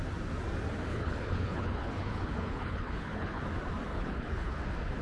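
City street ambience: a steady low rumble of passing traffic with no distinct single event.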